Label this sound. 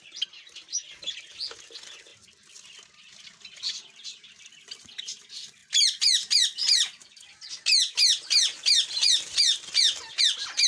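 parrot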